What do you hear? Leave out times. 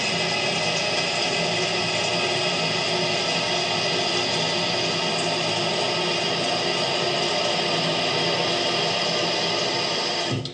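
Toilet tank refilling after a flush.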